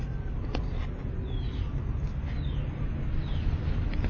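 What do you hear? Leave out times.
Birds chirping.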